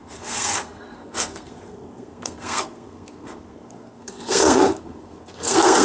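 A person slurping instant ramyun noodles off chopsticks: a few soft slurps and small mouth clicks, then two long, loud slurps, the second near the end.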